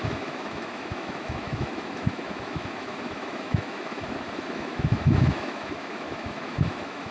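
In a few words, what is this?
computer keyboard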